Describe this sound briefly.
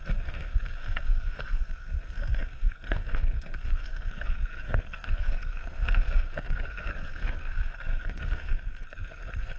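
Mountain bike riding fast down a dirt forest trail, heard from a camera on the bike or rider: wind buffeting the microphone over tyre noise, with the bike knocking and rattling over bumps and roots.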